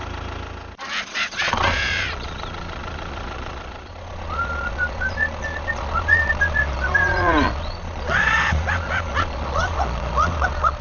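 Tractor engine running steadily, with a brief break about half a second in, together with cattle mooing. A run of short high chirps comes in over the engine in the last few seconds.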